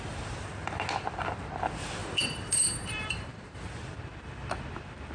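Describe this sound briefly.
Light handling clicks.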